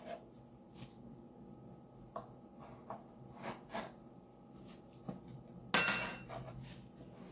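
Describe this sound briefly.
A kitchen knife slicing peeled plantains on a plastic cutting board, making small scattered taps and clicks.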